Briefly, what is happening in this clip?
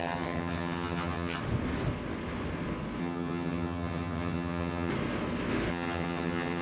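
Oxy-acetylene brazing torch: a sharp pop.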